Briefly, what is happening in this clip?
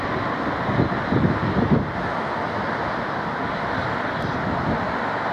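Southern Class 377 Electrostar electric multiple unit running slowly over curved pointwork.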